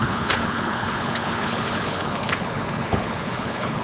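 Fire apparatus engine running at the scene: a steady rumble with a low hum, and a few sharp clicks and knocks scattered through it.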